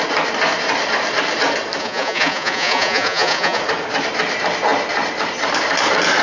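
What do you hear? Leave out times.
Hand-sanding a molded wing-tip part with a small sanding pad: a steady scratchy rasp of quick back-and-forth strokes.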